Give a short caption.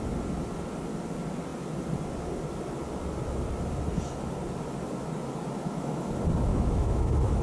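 Low, gusty rumble of wind buffeting the camera microphone.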